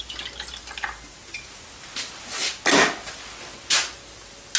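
A drink poured from a can into an enamel mug, a faint trickle, followed by a solid knock about two and a half seconds in and two lighter knocks after it.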